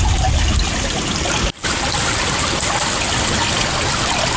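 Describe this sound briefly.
Shallow stream trickling over stones, a faint steady wash of water.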